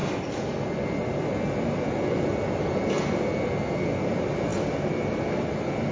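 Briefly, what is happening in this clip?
Forge running with a steady, loud roar and a faint high whine.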